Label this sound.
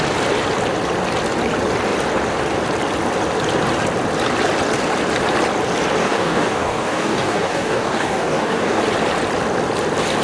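water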